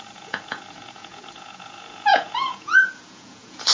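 A woman's stifled laughter behind her hand: a few high, squeaky laughs that rise and fall about halfway through, then a sharp burst of breath near the end.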